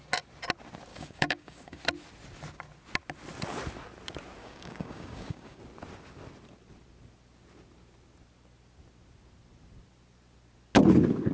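Springfield Trapdoor Model 1884 .45-70 rifle: a run of sharp metallic clicks as the single-shot trapdoor breech is worked, then, about ten and a half seconds in, a single shot, by far the loudest sound, whose boom dies away over about a second.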